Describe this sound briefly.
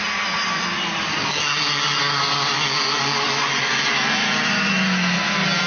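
Several 60cc two-stroke kart engines buzzing at racing speed, their pitch rising and falling as the karts go through a corner, with one kart passing close.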